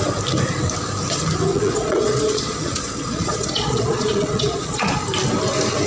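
Hot oil sizzling faintly in a frying pan around browned boiled eggs, as they are lifted out with a slotted plastic spatula. A few light clicks of the spatula against the pan, the clearest about five seconds in.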